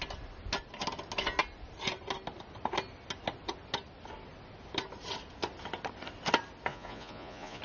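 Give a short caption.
Sheet-metal side panels being handled and slotted onto a pop-up fire pit's metal top: repeated light metallic clicks, clanks and rattles in clusters.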